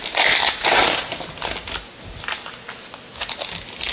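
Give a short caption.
Plastic-foil wrappers of Panini Prizm Draft football card packs crinkling and tearing open, one pack after another.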